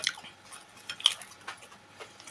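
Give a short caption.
A person eating chicken cabbage soup (shchi) close to the microphone: chewing and mouth sounds in short, scattered bursts, with occasional clicks of a spoon against the bowl.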